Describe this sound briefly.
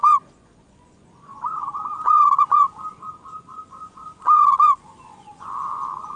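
Zebra dove (perkutut) cooing vigorously.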